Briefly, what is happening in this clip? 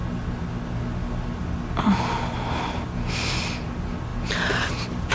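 Low steady hum of room tone with scattered short, soft rustling noises and a few sharp clicks or knocks.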